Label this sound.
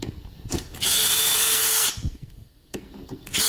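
cordless drill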